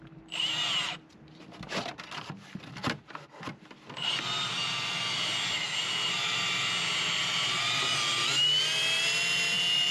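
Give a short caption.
Milwaukee cordless drill driving a windshield wire-out winder, pulling the cutting wire through the windshield's urethane.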